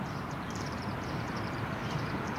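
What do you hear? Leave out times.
Street traffic.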